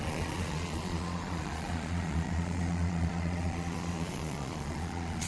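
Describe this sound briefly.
A Northern Class 195 diesel multiple unit pulling away and fading.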